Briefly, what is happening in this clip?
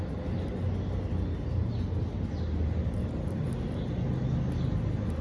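Hamsters nibbling and chewing lettuce leaves: faint, scattered soft crackles over a steady low background rumble.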